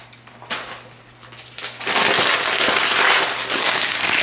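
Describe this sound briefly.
Thin phone-book pages being crumpled by hand: dense crinkling and crackling in four long spells, with short pauses between them.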